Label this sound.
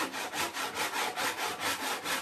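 hand saw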